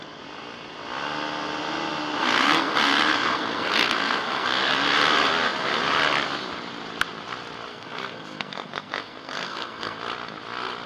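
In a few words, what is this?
motorcycle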